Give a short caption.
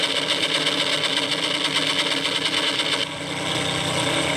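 Model Spitfire's engine running steadily with the propeller turning while the plane stands on the ground, its pitch shifting slightly a few times.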